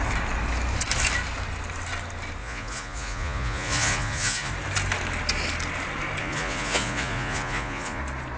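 Scattered sharp clicks and rustling of dry grapevine canes being handled and snipped with pruning shears, over a low steady rumble.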